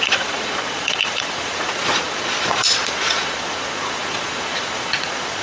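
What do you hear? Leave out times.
Small hand-tool handling sounds while cotton wick is trimmed and tucked around the coil of a rebuildable dripper: a few short soft snips and scattered sharp metal clicks.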